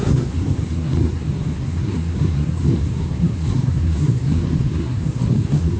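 Domestic cat purring faintly and steadily as it is stroked on the head and cheeks.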